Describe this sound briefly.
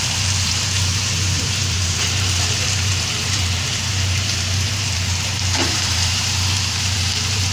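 Chopped vegetables sizzling steadily in hot oil in a steel kadai, over a low steady hum.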